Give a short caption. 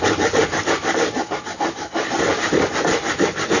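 Coconut being grated by hand.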